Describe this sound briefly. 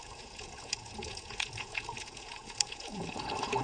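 Scuba diver's regulator underwater.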